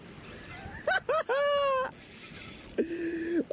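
A man's excited whoop as a hooked fish pulls hard on the bent spinning rod: a few short rising yelps about a second in, then one longer held call, followed by a brief low hum.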